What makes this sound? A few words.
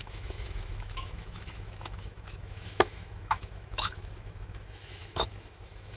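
hand tools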